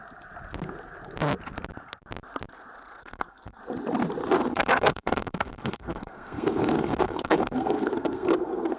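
Water heard from under the surface, dull and muffled, with light sloshing and clicks, then loud bubbling churn of a body plunging in from about three and a half seconds in, and a second, longer churn from about six seconds in.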